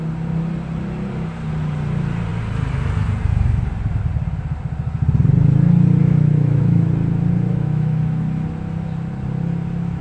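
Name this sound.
vehicle engine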